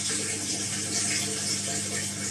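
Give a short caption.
Whirlpool AWE7516/1 top-loading washing machine in service test mode, with water rushing through it over a steady low hum.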